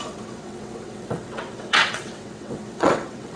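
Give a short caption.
Scattered clatters and knocks of pans, dishes and utensils being handled.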